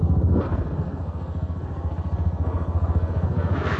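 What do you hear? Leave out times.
Motorcycle engine running steadily while riding, heard from on the bike, with short gusts of wind on the microphone.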